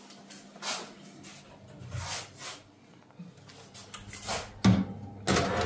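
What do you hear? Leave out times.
Kitchen clatter of dishes and utensils knocking and clinking, in scattered single knocks.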